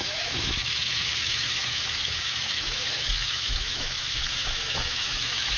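Venison and onions sizzling steadily in a hot cast-iron skillet, with a few low thumps partway through.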